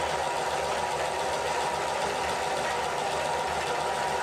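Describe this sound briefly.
Meat grinder running with a steady mechanical hum, its auger grinding dry cake biscuits into crumbs.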